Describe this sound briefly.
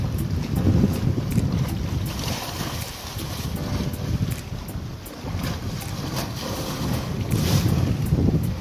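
Wind buffeting the microphone in uneven gusts, with sea water washing against the rocks.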